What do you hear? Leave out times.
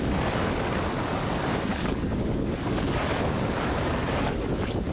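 Steady wind buffeting the microphone of a camera carried by a skier moving downhill, the air rushing past at skiing speed.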